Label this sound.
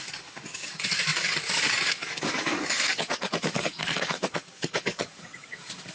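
plastering tool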